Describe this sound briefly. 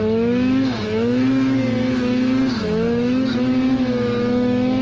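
Snowmobile engine revving up and down over and over as the sled is ridden hard through deep powder.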